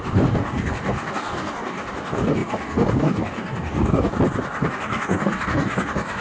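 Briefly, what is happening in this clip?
Narrow-gauge steam train heard from a carriage on the move: wheels clattering over rail joints under steady running noise, with the locomotive working ahead.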